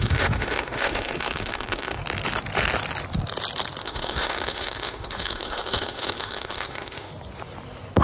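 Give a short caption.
Crinkly plastic food wrapper being handled and torn open by hand in a long run of irregular crackles.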